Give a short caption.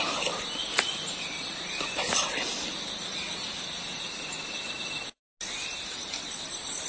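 Forest ambience: insects buzz steadily at a high pitch, with scattered short bird chirps.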